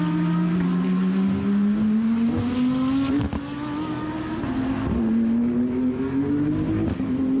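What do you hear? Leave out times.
GT3 race cars lapping the circuit, several engines heard at once, each rising and falling in pitch as it accelerates, shifts and brakes past the trackside.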